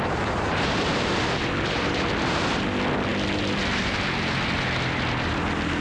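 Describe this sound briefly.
KTM 350 EXC-F single-cylinder four-stroke dirt bike engine running while riding, under heavy wind rush on the microphone.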